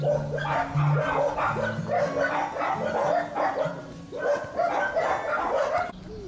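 Dogs barking repeatedly, about two to three barks a second, stopping shortly before the end.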